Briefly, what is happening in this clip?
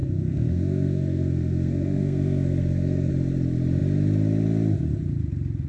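Can-Am Ryker Rally's three-cylinder engine running through a Brannon King aftermarket exhaust fitted with a baffle, revved so the pitch rises and falls again and again.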